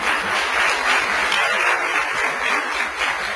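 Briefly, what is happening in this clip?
Large audience applauding.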